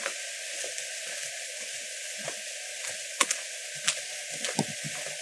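Steady hiss of light rain falling, with a few sharp ticks of drops striking nearby.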